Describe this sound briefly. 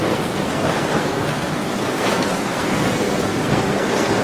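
Steady surf and wind noise on the microphone, with a Yamaha AR190 jet boat's engine droning as it runs through the inlet.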